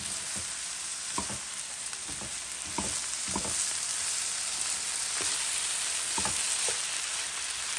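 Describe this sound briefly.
Shrimp and pineapple fried rice sizzling in a skillet, with a steady hiss, while a wooden spatula stirs and tosses it. Frequent irregular scrapes and taps come from the spatula against the pan.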